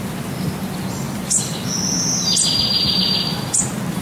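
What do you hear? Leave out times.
Bird chirping.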